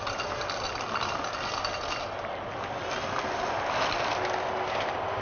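A plastic or foil snack packet crinkling and rustling as its contents are shaken out into a ceramic bowl, in two spells of crackling.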